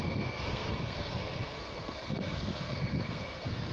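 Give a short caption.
Bangkok Airways jet airliner's engines at takeoff thrust, a loud roar with a steady high whine.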